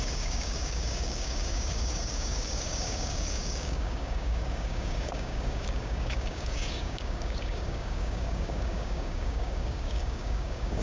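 Steady low rumble and hiss of wind on the camera microphone out on open water, with a few faint clicks about halfway through.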